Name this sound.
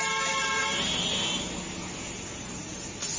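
vehicle horn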